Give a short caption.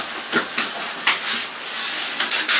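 Light, irregular taps and knocks of hands and a long wooden rolling pin working flatbread dough on a wooden board.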